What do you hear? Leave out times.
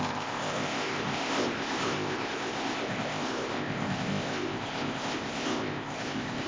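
Monster truck engine revving hard in repeated surges, its pitch rising and falling as the truck accelerates and turns in the dirt.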